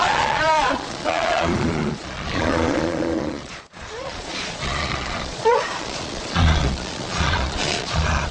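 Animal calls, loudest just over a second in, broken by an abrupt cut about four seconds in and followed by shorter calls.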